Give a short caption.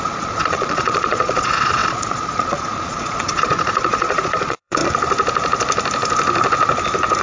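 Underwater ambience picked up by a camera in its waterproof housing: a steady faint tone with constant crackling and scattered clicks, in places coming in quick clusters.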